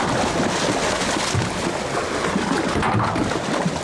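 A hooked tuna thrashing at the surface right beside the boat's hull: continuous heavy splashing and churning of water.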